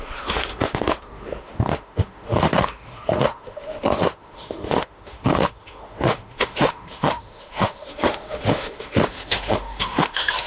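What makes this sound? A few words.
ice chewing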